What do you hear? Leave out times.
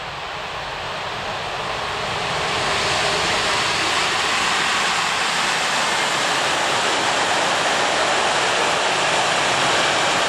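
Electric-hauled container freight train passing close by.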